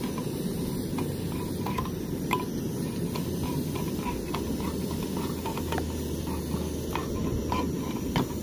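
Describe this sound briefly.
Small tin can being opened with a multitool's can-opener blade, prying its way around the rim in a long run of small irregular metal clicks, over a steady low hiss.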